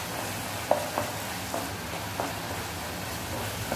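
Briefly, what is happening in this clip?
Tomato-onion masala sizzling in a nonstick frying pan as a wooden spatula stirs it. Light, irregular scrapes and taps of the spatula against the pan sound over the steady sizzle.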